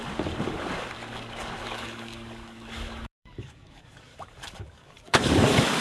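A loud, even rushing noise on a kayak-mounted action camera's microphone. It breaks off suddenly a little past two and a half seconds in, stays quieter for about two seconds, then comes back loud near the end.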